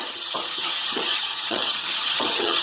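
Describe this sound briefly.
Chopped onions, tomatoes and green chillies sizzling in oil in a metal kadai as spice powders are stirred in. A metal spatula scrapes and knocks against the pan.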